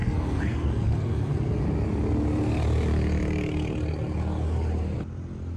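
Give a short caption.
Road vehicle engine running steadily while driving, with road and wind noise.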